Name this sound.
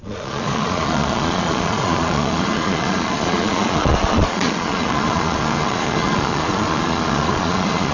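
hand dryer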